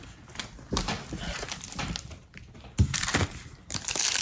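Soft rustles of trading cards being handled. From about three seconds in come a couple of light knocks, then dense crinkling of a foil trading-card pack wrapper, loudest near the end.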